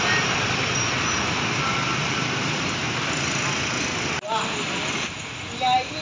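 Street ambience outside a busy market: steady traffic noise with indistinct people's voices mixed in. The sound cuts out sharply for an instant about four seconds in, then carries on slightly quieter.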